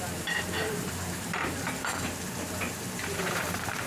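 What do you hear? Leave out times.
Food sizzling steadily on a teppanyaki iron griddle, with metal spatulas scraping and clinking against the hot plate.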